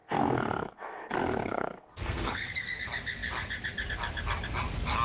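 Three deep, roaring animal calls in a row, then an abrupt cut about one and a half seconds in to a noisier animal recording with a rapid, evenly pulsing high-pitched call.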